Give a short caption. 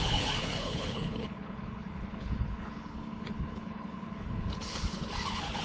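Cordless drill boring out old screw holes in wooden hull planking, its whine wavering with the load over a steady low rumble.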